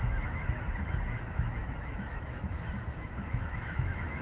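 A large flock of cackling geese calling: a dense, unbroken chorus of many overlapping honks and cackles.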